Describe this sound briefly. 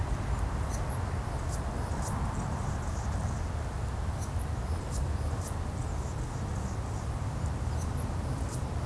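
Outdoor ambience by a wetland pond: a steady low rumble with scattered faint, short, high-pitched chirps and ticks.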